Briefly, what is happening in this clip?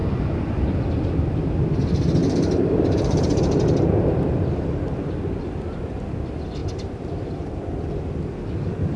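Boeing 737-500's CFM56 turbofan engines rumbling low and steady as the jet climbs away after takeoff.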